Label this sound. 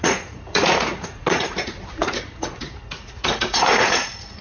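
metal parts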